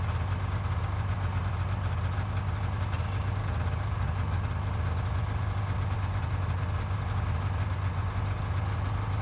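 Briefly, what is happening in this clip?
Snowmobile engines idling with a steady low hum, close to the microphone and unchanging throughout.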